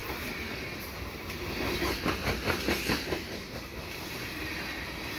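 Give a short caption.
Freight train cars rolling past at close range, a continuous rumble with runs of rhythmic clickety-clack as wheelsets cross rail joints.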